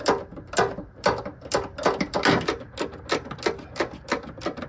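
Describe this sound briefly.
Ratcheting combination wrench clicking on its back-strokes as it turns out a hood hinge bolt.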